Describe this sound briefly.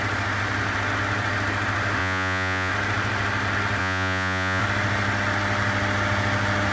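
Homemade induction heater built from an induction cooker running under load with its cooling fan, heating a steel piece inside its copper work coil to red heat. It gives a steady electrical hum with a fan-like hiss over it.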